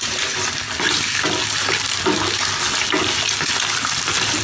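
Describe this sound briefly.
Beaten eggs with chopped green chillies sizzling in hot oil in a non-stick pan, with a wooden spatula scraping and tapping against the pan as they are scrambled.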